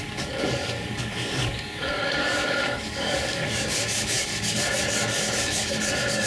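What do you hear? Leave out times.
Water-soluble pencil scratching and rubbing across a wetted sheet of paper in many short sketching strokes.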